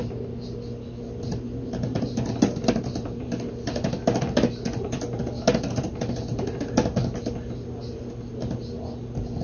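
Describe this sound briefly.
Typing on a laptop keyboard.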